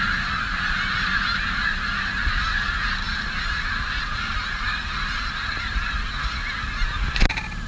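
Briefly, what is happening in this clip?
A large flock of snow geese honking in a dense, continuous chorus of many birds calling at once.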